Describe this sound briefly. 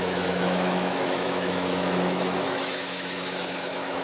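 A 9FC-21 hammer-mill grain grinder, driven by an electric motor, grinds maize at a steady pace. A humming drone sits under a rushing, grinding hiss as the suction feed draws the grain in and fine meal blows out through the cyclone.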